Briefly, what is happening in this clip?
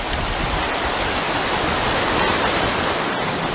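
Sea surf washing and breaking over rocks, a steady rushing wash that swells and eases, with some wind on the microphone.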